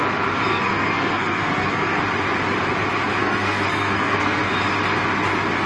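Steady machine noise of a solar panel production line: an even hiss with a constant low hum underneath.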